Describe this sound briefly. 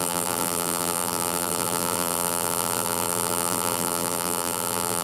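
Home-built single-cylinder two-stroke opposed-piston model engine running steadily and fast on petrol, just started to turn backwards.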